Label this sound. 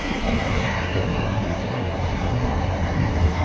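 subway train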